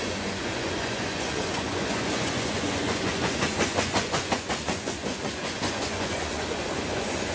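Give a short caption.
CSX mixed freight train's cars rolling past at a grade crossing.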